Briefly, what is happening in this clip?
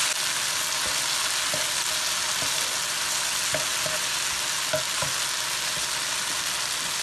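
Chopped tomatoes, onions and garlic sizzling in hot oil in a frying pan as a spatula stirs them.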